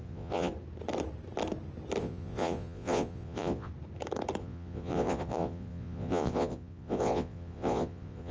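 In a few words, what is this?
hair brushing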